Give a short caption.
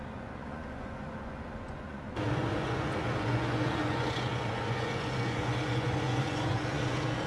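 Engines of tracked amphibious assault vehicles (AAV7-type) running with a steady drone.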